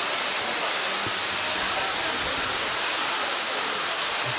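Steady rushing background noise, even and unbroken, with no distinct events.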